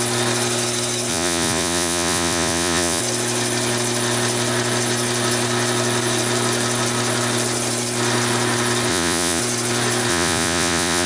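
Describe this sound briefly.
Taig micro lathe running steadily with a hum while a quarter-inch twist drill, fed from the tailstock, cuts into 1018 steel rod with a continuous scraping hiss.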